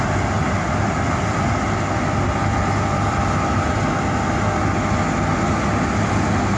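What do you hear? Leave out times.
John Deere S790 combine harvester running under load while harvesting wheat.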